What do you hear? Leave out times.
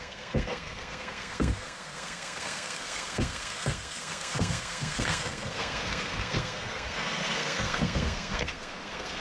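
Floodwater being bailed by hand: a pot and jug scooping and pouring water into plastic buckets, with splashing and repeated knocks of the containers against each other.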